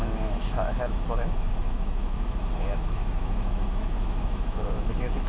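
Steady low rumble of an idling vehicle engine, with faint voices talking now and then.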